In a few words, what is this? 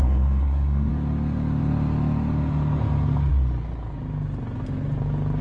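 engine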